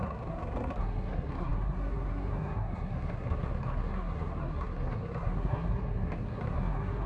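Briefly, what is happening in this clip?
GAZ-66 truck's engine running steadily while the truck sits stuck deep in mud, with a high, steady whine that comes and goes over the engine.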